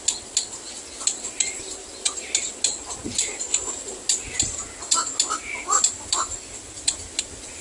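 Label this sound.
clicks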